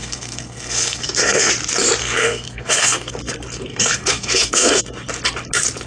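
Close-up eating sounds of sauce-glazed fried chicken: a wet tearing bite and a slurping suck on the meat, then a run of short smacking chews.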